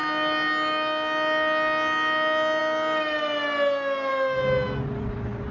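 Outdoor warning siren sounding a steady tone, then winding down with its pitch falling until it cuts off about five seconds in, giving way to a low outdoor rumble.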